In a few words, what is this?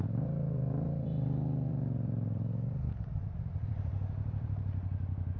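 motorcycle engine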